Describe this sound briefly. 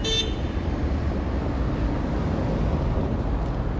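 Urban road traffic: car and motorcycle engines running and passing over a constant low road rumble.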